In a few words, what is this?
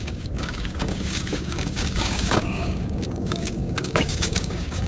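motor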